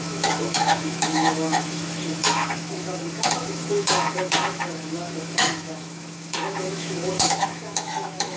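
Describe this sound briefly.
Metal spoon stirring and scraping in a frying pan of shakshuka, clinking against the pan in irregular sharp clicks while the tomato sauce simmers and sizzles over a gas burner. A steady low hum runs underneath.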